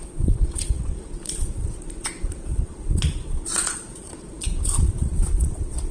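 A person biting and chewing fried chicken close to the microphone, with a string of sharp, wet mouth clicks.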